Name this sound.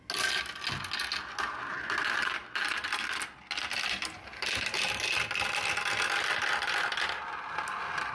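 marbles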